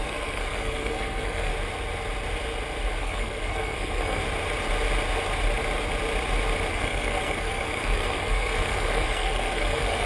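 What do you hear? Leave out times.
Yamaha Ténéré motorcycle engine running while riding, with wind rushing over the camera.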